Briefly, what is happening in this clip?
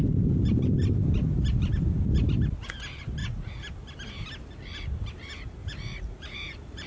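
A common tern colony calling: many short calls overlapping, one after another, all through.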